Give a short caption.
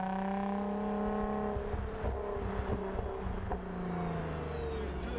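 Twin-turbo V6 of a 1576 bhp Nissan R35 GT-R under hard acceleration.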